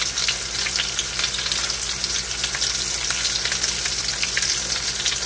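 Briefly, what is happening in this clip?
Egg-battered chicken tenders frying in hot olive oil in a nonstick pan: a steady sizzle, dotted with many small crackling pops.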